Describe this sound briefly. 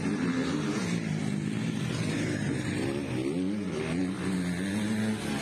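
Motocross bike engines revving hard and easing off, the pitch repeatedly rising and dropping.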